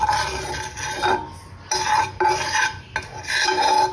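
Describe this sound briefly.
A steel spoon scraping and rubbing round a frying pan, spreading butter over it, in a run of rasping strokes.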